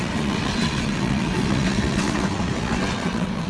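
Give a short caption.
Covered hopper cars of a CN freight train rolling past close by: a steady rumble of steel wheels on rail, with clickety-clack over the rail joints and faint wheel squeal at times.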